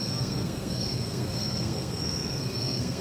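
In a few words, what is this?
insect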